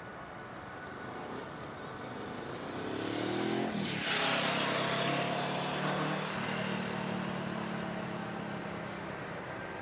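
Distant jet engines of a Boeing 787 running at low power on the runway, a steady whine. About three to five seconds in, a road vehicle passes close by, its engine note dropping in pitch as it passes and then fading.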